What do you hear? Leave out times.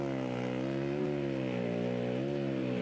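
A quad's engine running hard, its pitch rising and falling again and again as it is revved.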